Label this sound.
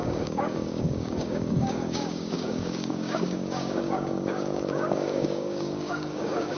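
dog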